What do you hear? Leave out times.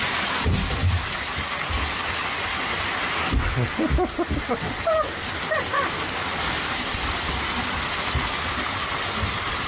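Steady rain falling on the garden.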